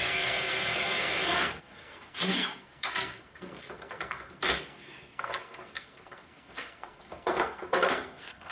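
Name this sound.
cordless drill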